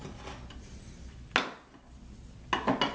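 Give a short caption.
Hand chisel paring and scraping waste wood out of a mortise.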